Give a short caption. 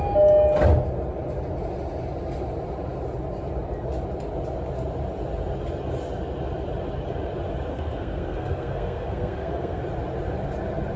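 JR E231-series commuter train pulling out of a station.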